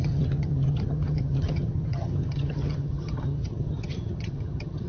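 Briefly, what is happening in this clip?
Car driving, heard from inside the cabin.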